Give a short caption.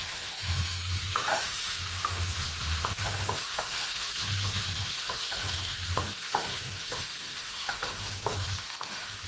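Chopped onion and green chillies sizzling loudly in hot oil in a non-stick kadai.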